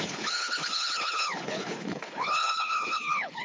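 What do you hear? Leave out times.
Riders screaming on the GhostRider wooden roller coaster.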